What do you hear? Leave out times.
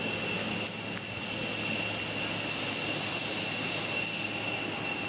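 Jet aircraft engine noise with a steady high-pitched whine over a constant rushing hiss, cutting in suddenly a moment in and holding steady.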